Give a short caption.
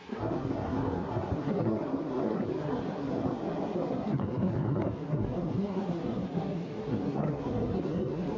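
Thunder.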